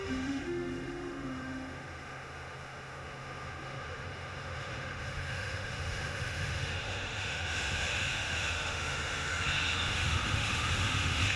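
Outboard motor of a Thundercat racing inflatable running flat out, heard from on board. Wind and spray hiss on the microphone, growing louder over the last few seconds.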